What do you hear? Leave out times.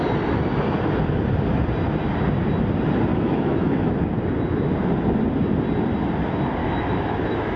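Jet airliner turbofan engines running at low taxi thrust, a steady rumble and rush of noise.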